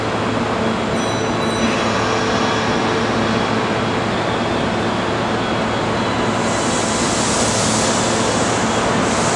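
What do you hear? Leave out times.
Kintetsu 30000 series Vista EX limited-express train standing at an underground platform, its onboard equipment giving a steady hum with a couple of held tones over the station's echoing ambience.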